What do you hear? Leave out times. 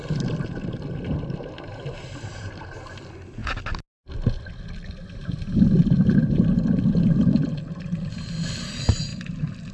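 Scuba regulator breathing underwater.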